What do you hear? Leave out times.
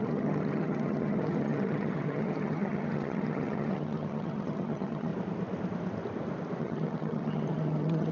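Kaman K-MAX K-1200 intermeshing-rotor helicopter flying: the fast, even beating of its two intermeshing rotors over the sound of its turbine engine.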